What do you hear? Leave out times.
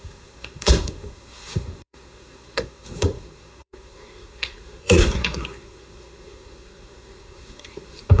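Water from a refrigerator door dispenser running briefly into a plastic sports squeeze bottle. A series of separate knocks and clicks follows as the plastic bottle and its cap are handled and set on a counter.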